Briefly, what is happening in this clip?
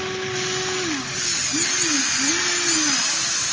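Huina RC excavator's electric motors whining as the boom, arm, bucket and swing are worked, each movement a whine that rises in pitch, holds and falls away.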